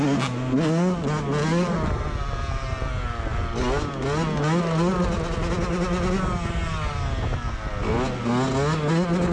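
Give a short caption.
Motorcycle engine revving, its pitch repeatedly climbing and dropping as the throttle is worked.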